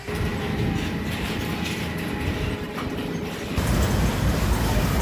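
Roller coaster train rumbling and clattering along its track. About three-quarters of the way through, the sound shifts to a louder, deeper rumble.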